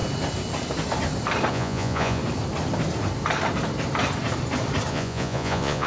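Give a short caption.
Narrow-gauge hopper wagons rolling slowly past, a steady low rumble with irregular clicks and clacks as the wheels cross the rail joints.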